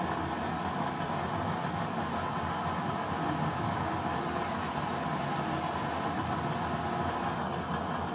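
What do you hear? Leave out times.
Used-oil stove burner running with a blue flame, making a loud, steady rushing noise.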